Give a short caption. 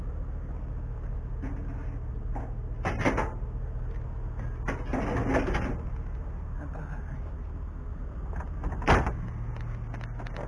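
Aluminum scrap and a rake being pulled out of a plastic trash bin and handled. There are several bursts of clattering and scraping over a steady low rumble.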